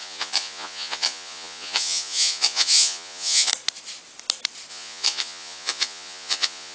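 Stylus tapping and scratching on a tablet touchscreen while writing by hand: sharp taps at irregular intervals, with short scratchy strokes clustered in the middle as letters are written.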